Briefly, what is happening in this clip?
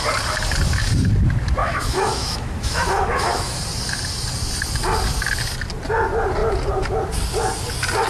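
A dog barking again and again.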